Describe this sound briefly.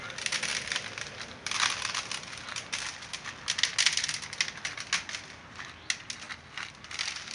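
Several cats crunching dry kibble.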